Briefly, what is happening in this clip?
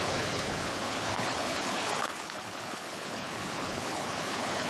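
Steady rush of river rapids, an even roar of whitewater, with a few sharp clicks.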